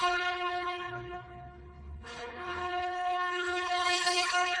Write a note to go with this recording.
each day, since 1928 at 20.00 last post is played at the Meenenpoort in Ieper, this recordign is made on an ondinary day, it is very remarkable how fast cars start driving trough the gate again after the last post was played for that day, rememenbrence is for different worlds